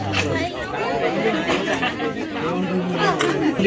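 Several people talking at once, voices overlapping in casual chatter.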